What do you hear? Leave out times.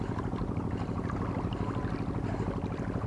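Steady low engine drone of a boat running, unchanging throughout.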